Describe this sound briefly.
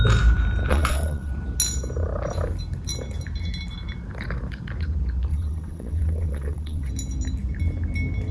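Cat eating from a raised ceramic bowl, with small clicks and clinks of food against the bowl over a low steady purr.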